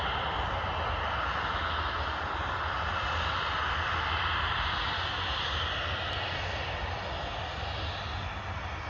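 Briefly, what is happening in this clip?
Distant jet engine noise from a Boeing 737-800's CFM56 engines as the airliner moves along the runway.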